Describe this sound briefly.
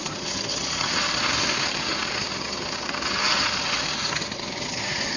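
MAG welding arc on a pipe, welded vertical-up, crackling and hissing steadily throughout.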